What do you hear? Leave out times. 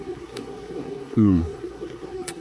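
A steady mechanical whine at a constant pitch.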